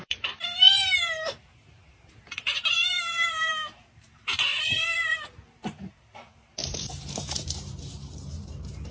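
A cat meowing three times, each a drawn-out call of a second or more that rises and falls in pitch, the middle one the longest.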